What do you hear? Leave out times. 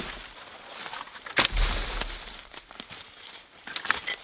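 Hand saw cutting through a fallen log on the forest floor, with fast back-and-forth rasping strokes in several runs and short pauses between them.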